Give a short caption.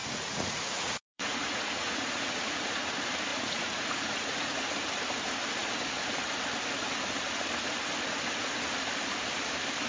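Steady rushing of a small woodland stream spilling over low mossy rock steps, an even hiss of water.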